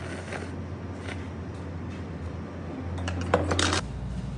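Noodles slurped in short bursts, then metal chopsticks and spoon clinking sharply against the pan and dishes in a quick run of clicks near the end, the loudest part; the sound cuts off abruptly to a steady low hum.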